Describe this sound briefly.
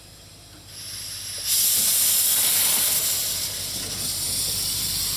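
Small narrow-gauge steam locomotive.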